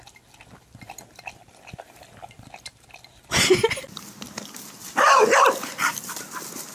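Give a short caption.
A corgi.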